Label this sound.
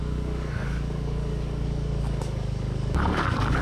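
scooter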